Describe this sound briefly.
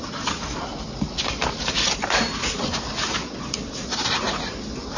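Paperback book being handled on a table.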